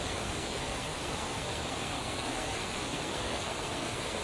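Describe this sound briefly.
Steady rushing of a waterfall, with short high chirps now and then.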